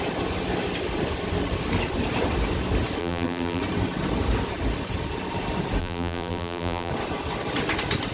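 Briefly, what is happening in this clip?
TECO Line electric streetcar heard from inside the car as it runs along its track: a steady low rumble of wheels and running gear on the rails.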